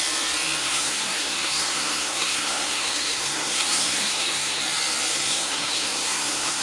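Electric sheep-shearing handpiece on a flexible drive shaft, running steadily as it cuts through a sheep's fleece.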